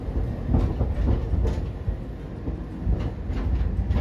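Hiroshima Electric Railway streetcar rolling past close by with a steady low rumble. Several sharp clacks come as its wheels cross track joints.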